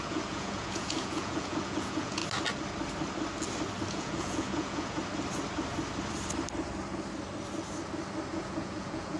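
Steady mechanical room hum with a regular low pulsing, and a few faint brief ticks.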